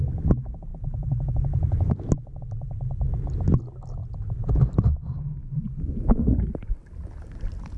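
Muffled underwater sound picked up by a submerged action camera in a shallow stream: low rumbling water movement from hands stirring the water, with knocks and rapid trains of clicks. Near the end the sound opens up as the camera comes out of the water.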